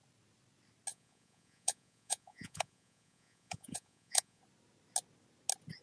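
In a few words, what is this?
computer mouse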